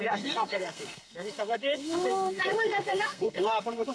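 Men's voices talking, at times over one another.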